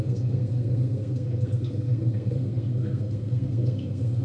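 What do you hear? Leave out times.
Aquarium pump equipment running with a steady low hum, with faint trickling water and small drip-like ticks over it.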